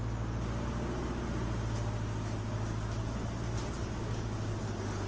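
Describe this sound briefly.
Interior noise of a hybrid double-deck bus on the move: a steady low drivetrain hum with road noise and a few faint clicks from the bodywork.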